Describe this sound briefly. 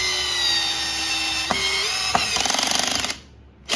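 Power drill driving a screw through a steel bracket into a metal desk frame.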